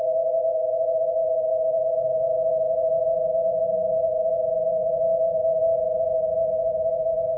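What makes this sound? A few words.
tone bars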